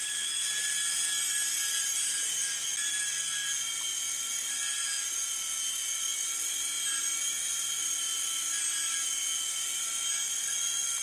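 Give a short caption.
Electric HeliZone ThunderBird 4-channel coaxial RC helicopter in flight, its small motors and rotors giving a steady high whine with slight wavers in pitch as the throttle is worked.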